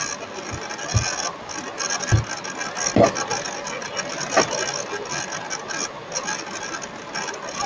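Low background hiss with a few scattered short clicks and knocks, the loudest a little over three seconds in.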